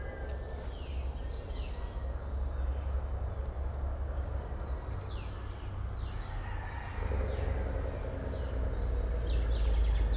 Villavicencio, Meta, Colombia - Amanecer llanero
Singing birds all over the place very early in the morning.
For a better audio resolution and other audios around this region take a look in here:
José Manuel Páez M.